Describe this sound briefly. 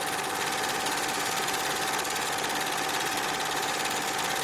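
Steady mechanical running with a constant whine, typical of an 8mm cine projector's motor and film clatter picked up during transfer of the silent film.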